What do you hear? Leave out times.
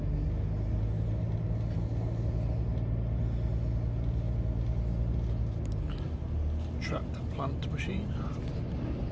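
Inside a diesel multiple unit train on the move: the underfloor engine drones steadily under the rumble of wheels on rails, with occasional clicks from the track.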